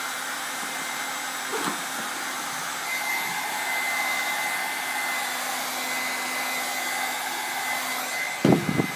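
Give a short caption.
Heat gun blowing steadily as vinyl wrap film is warmed and worked onto a cycle wing, with a faint hum and whine in its noise. A few short knocks from handling the wing and film.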